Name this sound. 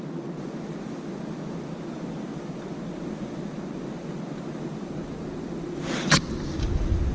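wind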